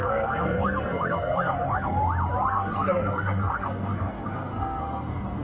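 NSW ambulance van's siren on a fast yelp, about three pitch sweeps a second, with a slower wail gliding down and back up under it. The yelp stops about three seconds in as the ambulance crosses and moves away.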